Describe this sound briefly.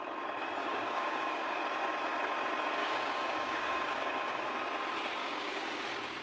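Electric die grinder with a small pink grinding stone, mounted on a lathe tool post, running with a high steady whine while it grinds a spinning tap into an endmill.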